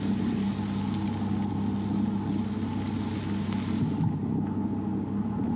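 Jeep Cherokee's engine running steadily under load as it tows a wheeled log arch carrying a roughly 2000 lb black oak log.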